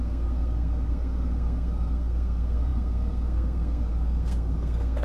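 Steady low hum with no change in level, with two faint short clicks near the end.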